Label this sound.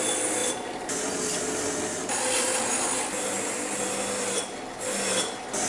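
wire wheel brush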